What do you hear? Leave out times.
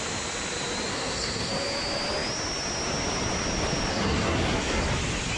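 Ducted-propeller drone's motors and propellers heard from its own onboard camera.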